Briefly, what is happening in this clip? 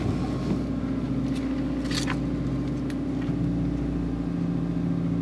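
Car engine idling steadily, heard from inside the cabin with the driver's door open.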